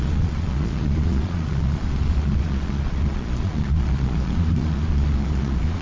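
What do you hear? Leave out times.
Steady heavy rain with rolling thunder.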